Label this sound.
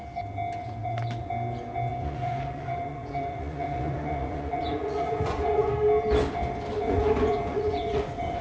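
train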